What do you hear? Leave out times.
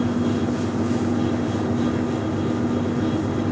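Steady mechanical drone with a constant low hum.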